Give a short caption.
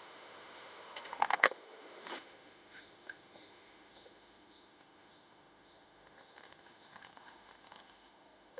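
Water heating in a Trangia kettle over a spirit burner.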